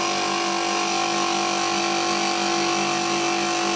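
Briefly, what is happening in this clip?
Refrigeration condensing unit's compressor running with a steady mechanical hum made of several steady tones, while its condenser fan is not turning.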